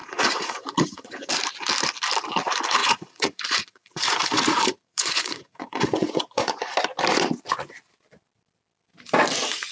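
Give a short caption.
Trading card box and foil card packs being handled: irregular crinkling, rustling and tearing.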